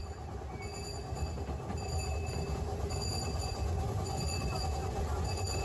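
Open passenger car of a ride-on railroad rolling along the track, a steady low rumble of wheels on rail that grows gradually louder. A short high-pitched squeak repeats about once a second.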